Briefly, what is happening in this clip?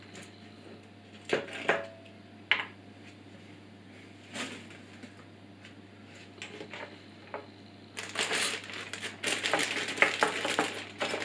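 Bag of metal nuts, bolts and brackets being cut open and handled: crinkling plastic and small metal parts clinking together.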